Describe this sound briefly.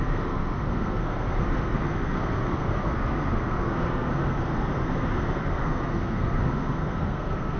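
Steady road and engine noise inside a car cabin cruising at about 60 mph on a highway.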